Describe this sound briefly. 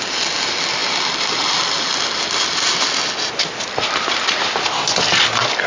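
Hobby knife blade drawn through paper plans, a steady scratchy hiss.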